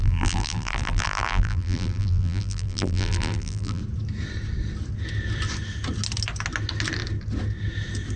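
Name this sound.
hand tools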